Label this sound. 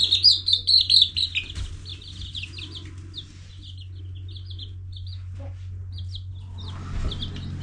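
chick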